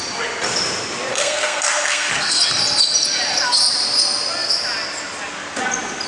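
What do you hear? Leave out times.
Basketball game sounds in a gym: a ball dribbling and bouncing on the hardwood floor, short high-pitched squeaks from shoes, and players calling out, all echoing in the large hall.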